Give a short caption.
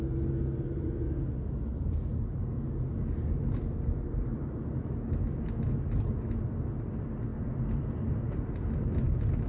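Steady low rumble of a car on the move, engine and tyre road noise, with a few faint clicks.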